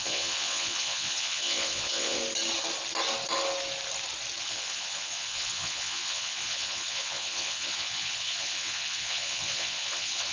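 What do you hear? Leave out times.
Oil sizzling steadily in a wok as garlic, onion and tomato fry, with a spatula scraping and stirring the pan in short bursts of strokes.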